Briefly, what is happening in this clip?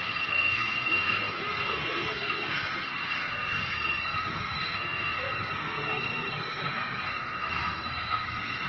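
Small camera drone's propellers whining steadily, several high tones together.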